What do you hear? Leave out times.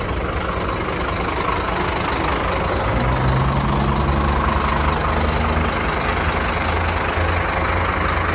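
Diesel buses running and moving through.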